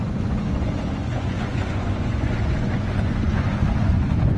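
The 4.0-litre straight-six of a 1997 Toyota Land Cruiser 80 series running at low revs as the truck crawls slowly through a rocky ditch, with a steady low hum and faint clicks of stones under the tyres.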